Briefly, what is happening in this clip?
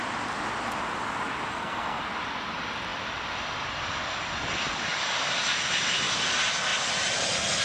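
Boeing 737 jet airliner passing low on landing approach, with a steady jet rumble.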